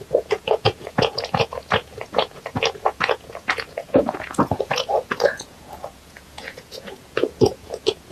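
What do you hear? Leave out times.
A person biting and chewing a soft cheese sandwich, a dense, uneven run of small mouth clicks and smacks.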